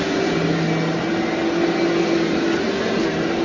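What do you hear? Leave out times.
Upright carpet vacuum running hard on a deep pass over very dirty carpet, its low motor hum wavering in and out while grit crunches and crackles up into the machine.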